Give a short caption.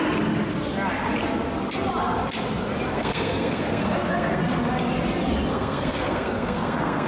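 Indistinct voices murmuring and echoing in a large hall.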